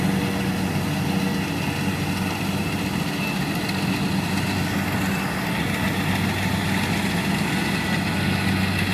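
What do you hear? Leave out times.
Engine of a compact tracked rice combine harvester running steadily in the field, with a higher whine above the engine hum that slowly drifts up and down in pitch.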